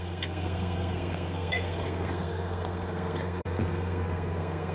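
A spoon skimming the foam off simmering dal in a clay handi, with a few light clinks of the spoon against the pot and a bowl over a steady low hum.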